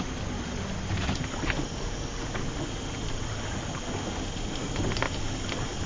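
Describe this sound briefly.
Inside a sailboat's cabin under way.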